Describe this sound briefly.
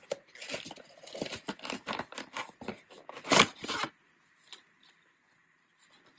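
A cardboard retail box being opened by hand and a clear plastic packaging tray pulled out.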